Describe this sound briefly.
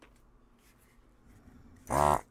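Desoldering gun being handled.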